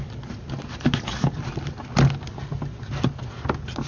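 Handling noises from a rubber air intake hose being fitted by hand onto the plastic air filter housing: scattered light clicks and rubbing, with one sharp knock about two seconds in.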